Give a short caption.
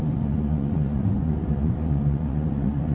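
Steady low cabin rumble of an Airbus A320-232 climbing after takeoff: its IAE V2500 turbofan engines running at climb power together with the rush of air past the fuselage, heard inside the cabin.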